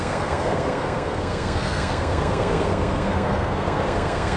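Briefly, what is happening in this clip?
Steady wash of wind and water, with a low, steady drone underneath from a passing oil products tanker.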